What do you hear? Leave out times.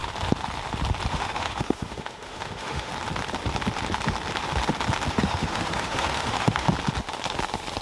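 Rain pattering steadily on the tent fabric, heard from inside the tent as a dense wash of countless small drop hits.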